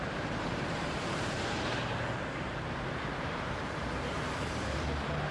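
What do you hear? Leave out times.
Freeway traffic driving slowly past over a steady low engine rumble, with two vehicles passing close.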